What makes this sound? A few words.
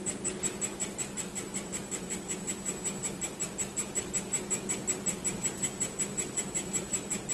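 3D pen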